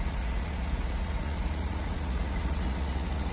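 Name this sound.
tractor engine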